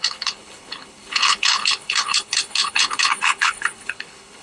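Angle grinder's metal flange lock nut being spun by hand onto the spindle to hold a cutting disc: a run of light clicks, a few at first, then several a second.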